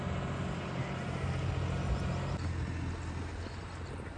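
Low steady engine hum that fades noticeably about two and a half seconds in.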